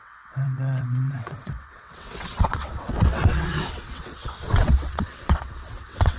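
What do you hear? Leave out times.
Rear seat headrests and seatbacks of a small hatchback being handled.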